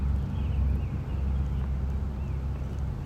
Soundscapes > Nature
just a little nature
Just took a moment to sit down and record some nature sounds. recorded with my iphone
ambiance, ambience, ambient, bird, birds, birdsong, field-recording, forest, grass, nature, spring, wind